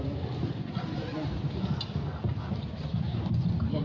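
A hushed pause before a wind band plays: low murmur of voices with scattered irregular knocks and shuffling on a hard floor.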